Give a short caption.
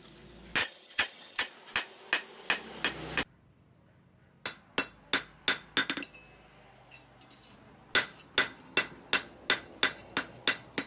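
Hammer blows on saw-disc steel on an anvil, each strike with a bright metallic ring.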